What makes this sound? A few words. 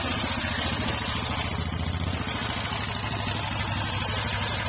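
golf cart engine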